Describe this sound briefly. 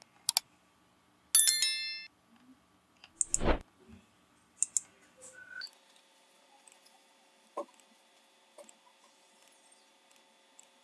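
Computer mouse clicks, a dozen or so scattered sharp clicks.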